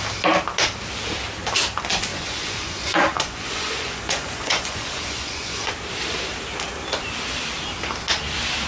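A small foam paint roller worked back and forth over a wet topcoat on a tabletop: a dozen or so irregular sharp clicks and light knocks over a faint hiss.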